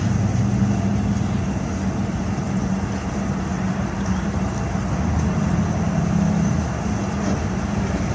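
Steady low hum of a car running, heard from inside the cabin.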